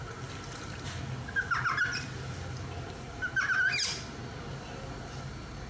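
Baby monkey squealing in two short bursts about two seconds apart, each a quick run of high squeaky cries, while being washed.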